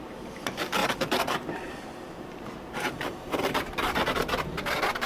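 Pizza cutter wheel scoring half-set white chocolate cookies-and-cream bark on a paper-lined table: runs of short scraping, rasping strokes, once about a second in and again from about three to five and a half seconds. The bark is cut while between soft and hard, so the wheel still goes through it.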